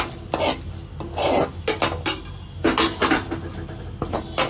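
A spoon scraping and rasping against a pan in irregular strokes as semolina (rava) goes into hot ghee for suji halwa.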